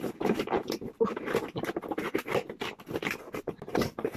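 Cardboard mailer box being handled and opened: a run of scrapes, rustles and sharp clicks from the flaps and edges.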